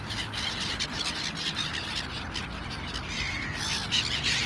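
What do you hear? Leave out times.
A flock of gulls calling with short, harsh squawks.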